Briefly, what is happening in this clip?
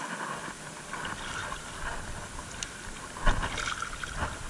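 Shallow seawater sloshing and splashing in irregular surges.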